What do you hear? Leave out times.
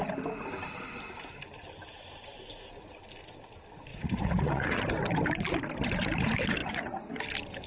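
Scuba diver breathing through a regulator underwater.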